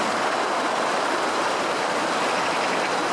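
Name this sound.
river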